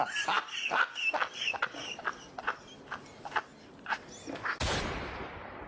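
A high wavering cry, then a run of sharp clip-clop knocks about three a second, then a loud whoosh that fades away.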